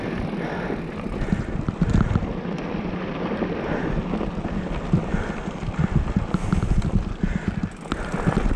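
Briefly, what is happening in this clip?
Haibike XDURO electric mountain bike rolling down a dirt trail: steady tyre and wind noise.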